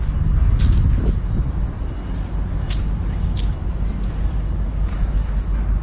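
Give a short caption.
City street traffic noise with a constant low rumble.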